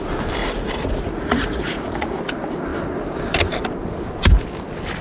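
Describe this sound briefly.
Ice axe picks swung into waterfall ice.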